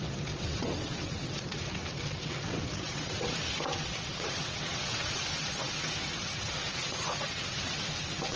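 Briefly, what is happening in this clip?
Chopped vegetables sizzling in hot oil in a kadhai while being stir-fried with a slotted steel spatula. The steady sizzle is broken by frequent short scrapes and taps of the spatula against the pan.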